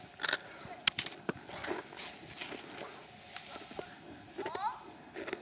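A few scattered crunches and knocks, the sharpest about a second in, with a short rising voice about five seconds in.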